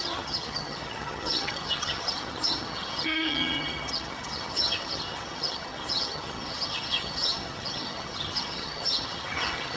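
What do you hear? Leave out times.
Small birds chirping: many short high chirps throughout over faint steady background noise.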